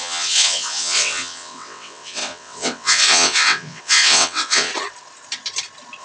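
Dishes being washed at a kitchen sink: a rush of water near the start, then steel utensils clattering and knocking together for a few seconds.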